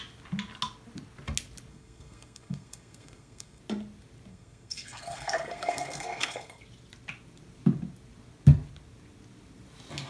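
Water poured from a plastic bottle into a cup for about two seconds midway, the pitch of the pour rising as it fills. Before it, light clicks and knocks of plastic lids and containers; near the end, two thuds of things set down on the table, the second the loudest.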